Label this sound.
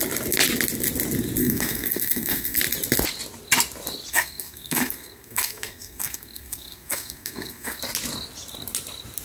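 vegetation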